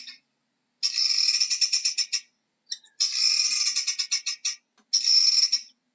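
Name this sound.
guinea fowl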